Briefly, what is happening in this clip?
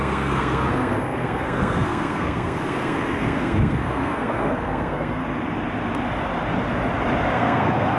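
Loud outdoor street noise.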